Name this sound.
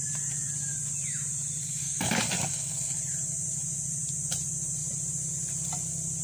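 hand tool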